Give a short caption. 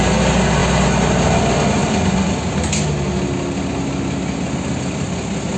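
Mercedes-Benz O305 city bus heard from inside the cabin.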